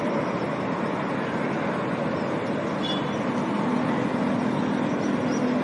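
Steady outdoor background noise, an even hiss, with a faint low hum coming in about three and a half seconds in and a few faint high chirps.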